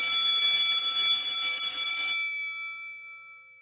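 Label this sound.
school bell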